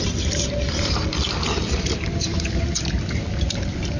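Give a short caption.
Eating at a meal: irregular sharp clicks of chopsticks and a ladle against ceramic bowls and a metal pot, with soup being sipped, over a steady low rumble.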